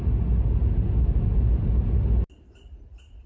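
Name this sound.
rumble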